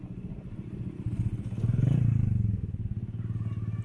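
Small motorcycle engine running steadily as the bike rides along, growing louder about two seconds in.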